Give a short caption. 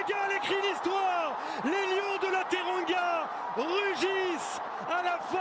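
Excited shouting in celebration of the winning penalty.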